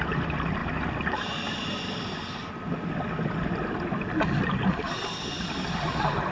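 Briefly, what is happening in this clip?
Scuba diver's breathing through a regulator, heard underwater.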